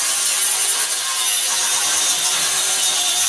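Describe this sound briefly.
Angle grinder with a flap disc running steadily, sanding across a drilled 1/8-inch steel plate to take off the burrs left by drilling.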